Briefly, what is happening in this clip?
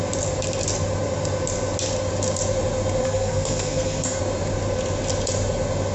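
Scattered light clicks and taps as hands handle cables and a plastic spiral cable wrap on the stem of an electric bike, over a steady background hum.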